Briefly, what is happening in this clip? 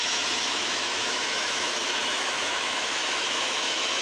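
Jet airliner engines running continuously.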